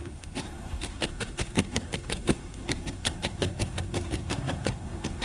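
A felting needle stabbing repeatedly into red wool on a felting mat, a fast, uneven series of faint crisp clicks, about six a second, as the wool is worked in.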